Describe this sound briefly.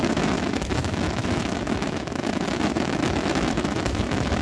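Aerial firework shells bursting in rapid, overlapping salvos, the closing barrage of a pyrotechnic display.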